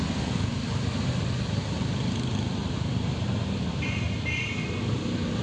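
A steady low motor hum with an even background hiss, and a short high chirping call about four seconds in.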